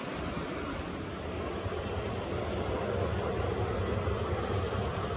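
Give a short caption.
Twin jet engines of a China Airlines Boeing 737-800 as the airliner taxis close past, giving a steady rushing engine noise over a low rumble.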